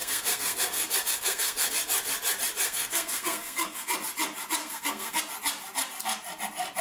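Handsaw cutting a pallet-wood slat with fast, even back-and-forth strokes, several a second, stopping abruptly near the end.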